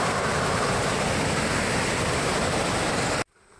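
Jungle stream rushing over rocks in white water, a steady, even rush that cuts off abruptly about three seconds in.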